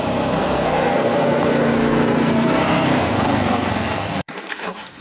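Side-by-side utility vehicle driving up a gravel track, its engine running steadily and a little louder as it nears. The sound cuts off abruptly about four and a half seconds in.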